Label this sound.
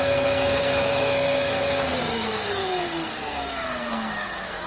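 vacuum cleaner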